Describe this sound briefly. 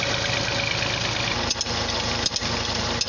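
Massey Ferguson MF 240's three-cylinder diesel engine running steadily, driving a tubewell pump by belt from its pulley.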